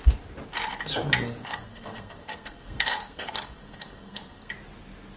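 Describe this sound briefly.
Scattered soft plastic clicks and taps from a Honeywell Rondostat programmable radiator valve head as it is handled and its controls are worked.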